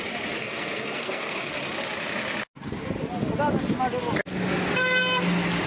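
Street hubbub with voices, then near the end a vehicle horn sounding one steady, held note for about a second and a half.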